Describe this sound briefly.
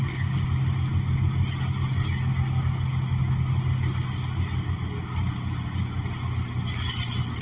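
Interior of a New Flyer XN40 city bus under way: its Cummins Westport L9N natural-gas engine and Allison automatic transmission give a steady low drone under road noise.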